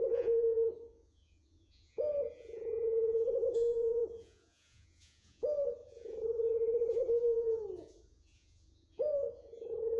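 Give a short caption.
Caged ringneck dove (local 'puter') cooing.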